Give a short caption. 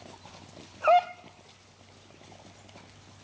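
Beagles baying on a rabbit's scent.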